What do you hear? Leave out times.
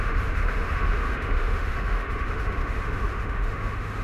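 Honda Silverwing 600 maxi-scooter's parallel-twin engine running on the move, under steady wind and road noise.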